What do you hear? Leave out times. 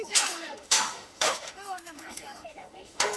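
Medieval mock combat.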